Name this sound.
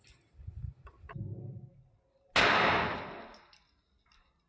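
firecracker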